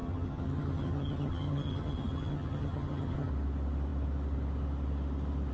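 Steady low rumble of a moving car's engine and tyres on the road, heard from inside the cabin.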